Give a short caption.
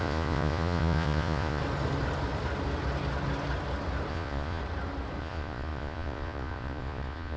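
Canadian Pacific GE AC4400CWM diesel-electric locomotives passing by, their engines running with a steady low drone.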